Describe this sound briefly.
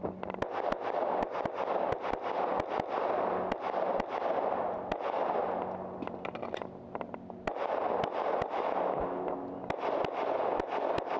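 Semi-automatic pistol firing a long course of fire: rapid pairs and short strings of shots with brief pauses between them.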